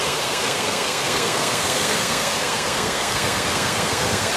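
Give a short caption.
Whitewater river rapids rushing steadily.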